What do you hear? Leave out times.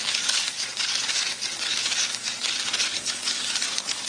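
LEGO pneumatic V8 engine running on compressed air: a steady hiss of air with fast, dense clicking and rattling from its plastic pistons, valves and crank.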